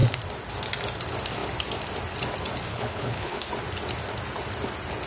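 Burger steak patties sizzling in hot cooking oil in a pan: a steady frying hiss with scattered small crackles and pops.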